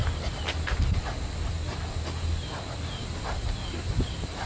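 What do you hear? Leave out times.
Outdoor ambience: a steady high insect drone with faint, repeated short chirps.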